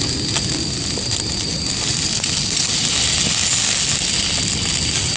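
Chicken thigh pieces and a thick rolled omelette sizzling over charcoal on a small tabletop grill, a steady hiss with light crackling. There is a sharp click about two and a half seconds in.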